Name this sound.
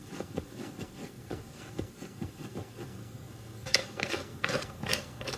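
sizzling steak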